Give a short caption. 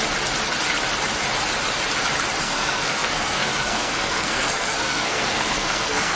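Rain falling steadily, an even, unchanging hiss.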